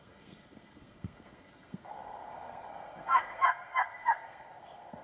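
Gould's wild turkey gobbling: four quick, loud notes within about a second, midway through, over a steady background hiss.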